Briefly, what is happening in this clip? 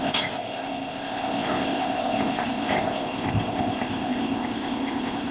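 Doosan DX210W wheeled excavator's diesel engine and hydraulics running steadily with a high hiss, while its rotating stone grab handles boulders.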